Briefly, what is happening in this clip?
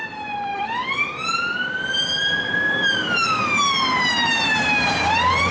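Police car siren on a slow wail.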